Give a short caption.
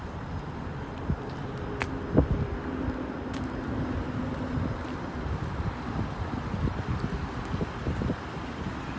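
A steady low rumble of vehicle noise, with a few knocks and bumps.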